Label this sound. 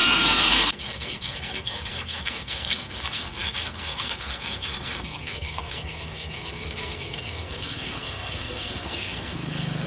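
rasp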